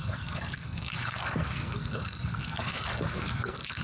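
Water lapping and trickling against a small wooden boat's hull, with scattered irregular small ticks and clicks.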